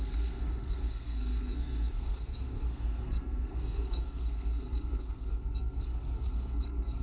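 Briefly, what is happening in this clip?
Steady low rumble of wind and road vibration on a bicycle's handlebar-mounted camera riding along a highway shoulder.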